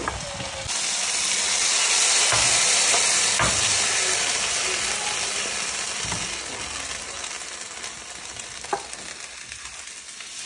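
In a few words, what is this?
frying food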